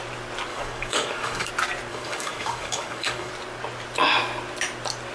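Fingers picking through sauce-covered jumbo shrimp in a glass bowl: a few scattered soft wet clicks and squelches, the loudest a little over three and a half seconds in as a shrimp is lifted out.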